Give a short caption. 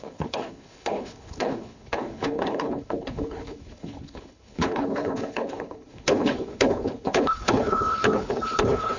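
Wooden lumber boards being set down and knocked together on a wooden layout frame.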